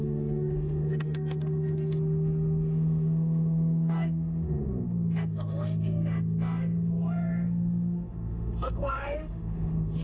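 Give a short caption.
Modified, big-turbo Volkswagen GTI's turbocharged four-cylinder engine droning inside the cabin while driving.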